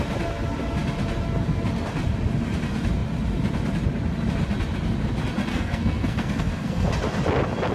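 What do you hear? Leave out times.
Freight train of open-top hopper cars rolling past close by.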